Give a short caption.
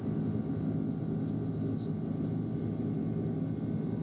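Jet airliner cabin noise during the climb after takeoff: the steady loud drone of the engines and rushing air, with a constant low hum.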